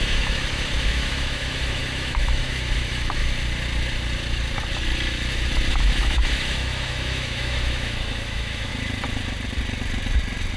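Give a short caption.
KTM 690 Enduro R's single-cylinder engine running at low speed along a dirt lane, with scattered clicks and rattles from the bike over the rough track.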